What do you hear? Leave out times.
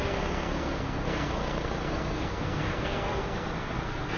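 Royal Enfield Hunter 350's single-cylinder engine running steadily as the motorcycle cruises, with wind noise over the rider's camera.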